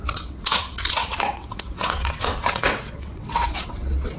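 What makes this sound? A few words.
ice chewing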